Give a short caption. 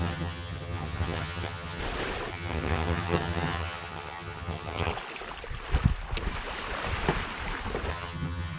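Wind rumbling on the microphone over small waves washing onto a sandy beach.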